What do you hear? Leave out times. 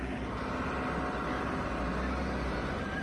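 Farmtrac 6055 T20 PowerMaxx tractor's diesel engine running steadily.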